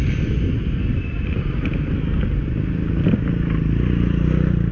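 Motorcycle engine running at low speed on a rough dirt road, with a few short knocks and clatters from the bike over the uneven surface. The engine note holds steadier in the second half.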